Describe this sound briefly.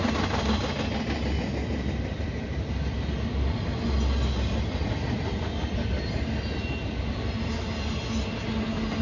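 A train rolling past with a steady rumble and clatter of wheels on rail. After an abrupt change, a locomotive horn sounds four blasts, long, long, short, long, the standard signal for a grade crossing, over the low rumble of the train.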